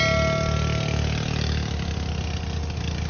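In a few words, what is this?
excavator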